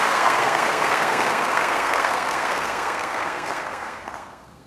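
Church congregation applauding, the clapping slowly dying away and ending about four and a half seconds in.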